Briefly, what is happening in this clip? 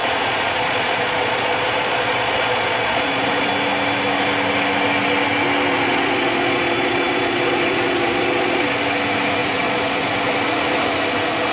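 CNC Tensilkut III milling machine's spindle running and its cutter milling a wood composite blank: a steady high whine over steady cutting noise. A fainter low tone shifts pitch a few times.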